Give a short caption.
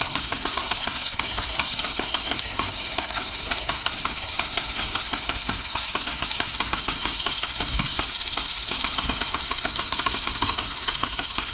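3Shape TRIOS intraoral scanner wand running during a live scan in the mouth, with a steady, rapid mechanical rattle that holds even throughout.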